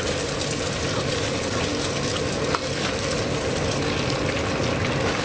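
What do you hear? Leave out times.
Eggs frying in hot oil in a wok: a steady sizzle, with a metal ladle scraping and tapping against the wok as the eggs are broken up and stirred.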